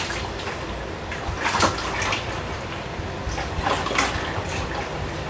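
Engine oil pouring from a tipped 55-gallon drum into a bucket, splashing and glugging unevenly.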